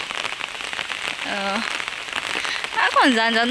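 Steady rain falling on foliage, paths and roofs, a continuous hiss. A voice comes in briefly at the start, again for a moment in the middle, and louder near the end.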